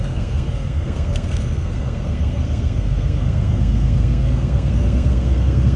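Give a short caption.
Bus engine and running gear heard from inside the passenger saloon while the bus is driving.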